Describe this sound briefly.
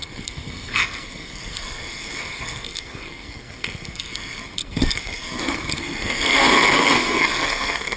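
Snowboard sliding and carving on packed snow.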